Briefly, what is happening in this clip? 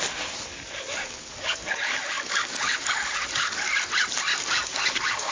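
Spinning reel under heavy load, wound hard while a large asp is hauled up out of the water on the line.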